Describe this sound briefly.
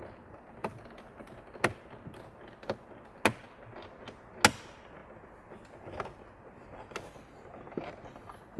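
Plastic dashboard trim clips on a B8.5 Audi S4 snapping into place as the trim panel is pressed home: about a dozen sharp, separate clicks at uneven intervals.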